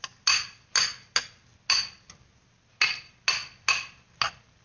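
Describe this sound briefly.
Plastic rice paddle knocking against a porcelain rice bowl while scooping cooked rice into it.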